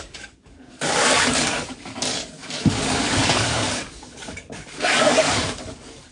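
Cardboard shipping box scraping and rustling as a boxed e-bike is dragged out of it, in several long bursts with short pauses between pulls.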